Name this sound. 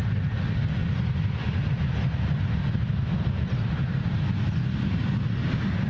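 jet engine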